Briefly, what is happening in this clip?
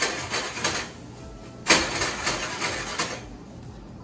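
Frying pan of vegetables sautéing in butter being shaken on an electric coil burner: three bursts of sizzling and scraping.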